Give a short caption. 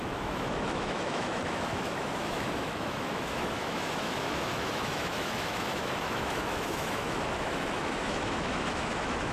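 Whitewater rapids rushing steadily around a kayak, with wind noise on the microphone.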